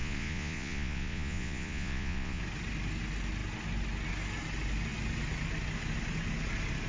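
Diesel engine of a Jinggong JG125S wheeled excavator running steadily with a deep rumble while the machine works its grapple arm.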